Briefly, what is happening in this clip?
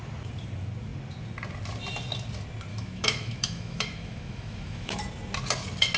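Metal kitchen clatter: a stainless steel pressure cooker's lid and pot clinking and knocking, with many scattered short clicks over a low steady hum.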